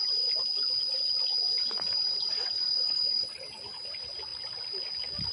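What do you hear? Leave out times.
Water trickling and spilling down the tiers of a stone garden fountain, a steady splashing, with insects keeping up a steady high-pitched whine over it.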